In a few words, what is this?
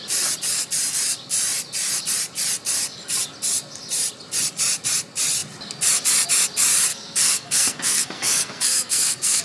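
spray can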